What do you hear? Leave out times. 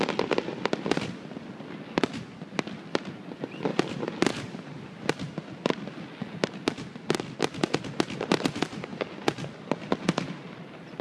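Aerial fireworks display: a continuous rapid string of bangs and crackles from shells bursting overhead.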